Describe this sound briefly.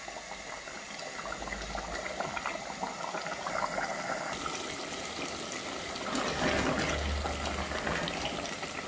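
Lamb chops in a watery masala bubbling on the boil in an open aluminium pressure cooker while a wooden spoon stirs them, with occasional scrapes against the pot; the water is being cooked off.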